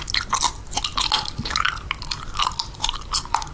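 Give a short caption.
Gum chewed close to a microphone.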